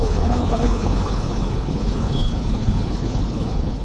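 Motor scooter engine running steadily in stopped street traffic, under a low, even hum of the surrounding vehicles, with faint voices in the first second or so.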